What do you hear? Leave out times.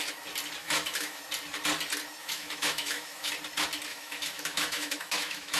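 LEGO Great Ball Contraption stepper zig-zag lift running: plastic balls and LEGO parts clatter in a dense, rhythmic stream of clicks.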